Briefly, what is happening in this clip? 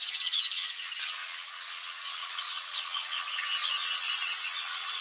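Several birds chirping and giving short whistled calls over a rhythmic, buzzing insect trill.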